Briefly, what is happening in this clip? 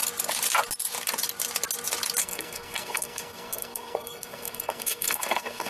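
Many quick, irregular clicks and clatters of small plastic and extruded-aluminium Unimat 1 toy lathe parts being handled, taken apart and fitted together on a workbench, over a faint steady hum.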